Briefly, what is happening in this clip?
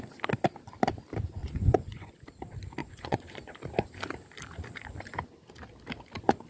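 Dog chewing, its teeth making irregular sharp clicks and crunches.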